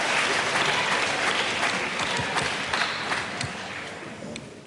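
Studio audience applauding, dying away over the last two seconds to a few scattered claps.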